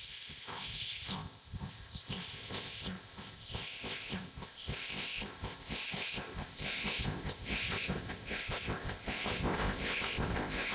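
Small industrial saddle-tank steam locomotive working towards and past, chuffing in rhythmic bursts of steam that quicken and grow louder as it nears, with clanking from the running gear near the end.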